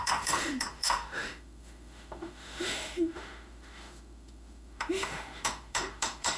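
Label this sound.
spoon on jar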